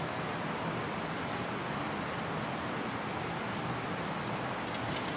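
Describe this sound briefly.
Steady outdoor hiss of wind in the trees.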